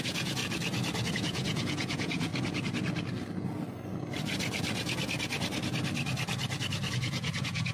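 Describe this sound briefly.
Hand-drill friction fire: a wooden spindle spun back and forth between the palms, rubbing in a hole in a wooden hearth board with a fast, even rasping rhythm as it grinds out hot wood dust. The drilling comes in three runs.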